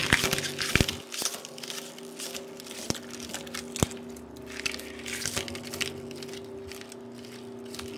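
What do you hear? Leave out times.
Homemade gear-driven plastic shredder chewing up a plastic water bottle: dense crunching, crinkling and sharp cracks of the plastic over a steady drive hum.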